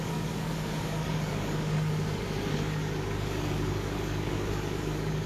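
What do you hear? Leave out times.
Kubota MU5502 tractor's four-cylinder diesel engine running steadily under load, driving a rotavator through flooded paddy mud.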